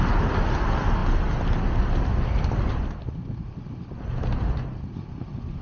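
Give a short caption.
A vehicle passing on the street.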